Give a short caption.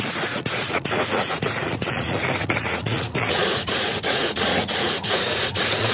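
Steady hissing, rubbing workshop noise of hand work on metal parts.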